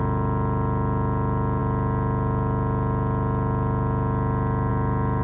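A small 15 W Toshiba speaker, driven by a low-power amp, plays a steady low sine test tone from a phone function generator. It comes out as a constant low buzzing hum with many overtones, the level unchanging.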